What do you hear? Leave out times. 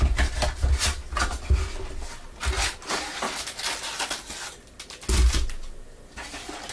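Cardboard trading-card box being handled and opened.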